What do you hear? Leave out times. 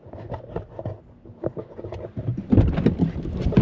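A pickup truck's driver door being opened and someone climbing out onto gravel: latch clicks, knocks and rustling handling noise.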